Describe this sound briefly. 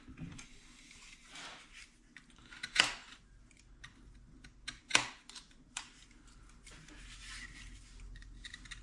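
Scattered light clicks and taps of wood handling: a wooden wedge being test-fitted into the kerf at the top of a wooden axe handle seated in the head.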